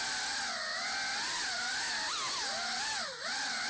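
Whine of a GEPRC Cinelog 35 cinewhoop's brushless motors and ducted propellers, the pitch wavering up and down with the throttle. A little past halfway the pitch swings quickly, then near the end it drops sharply with a brief dip in loudness, a throttle cut, before climbing back.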